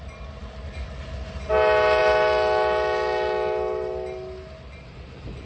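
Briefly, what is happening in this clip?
Kansas City Southern F-unit diesel locomotives passing close by, sounding their multi-note air horn in four blasts, the third shortest: the long-long-short-long signal for a grade crossing.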